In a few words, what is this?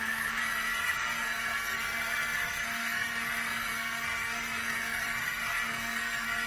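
blender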